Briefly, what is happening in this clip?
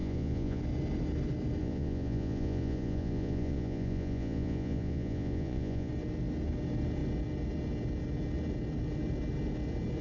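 Pratt & Whitney JT8D-219 turbofan engines of an MD-88 running steadily as the jet taxis, heard from inside the cabin beside the rear-mounted engine. A constant drone with a steady high whine over it, unchanging throughout.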